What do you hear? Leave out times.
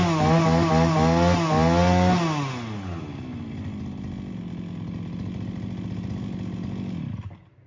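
Husqvarna 541 two-stroke brush cutter engine revving at high speed, its pitch rising and falling with the throttle.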